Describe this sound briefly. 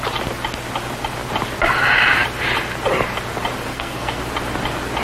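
Steady, even ticking of a film time bomb counting down, over a low steady hum.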